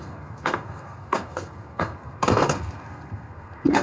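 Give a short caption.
Knife chopping vegetables on a cutting board.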